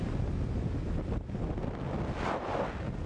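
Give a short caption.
Wind buffeting a helmet-mounted camera microphone while riding a BMW R 1200 RT motorcycle.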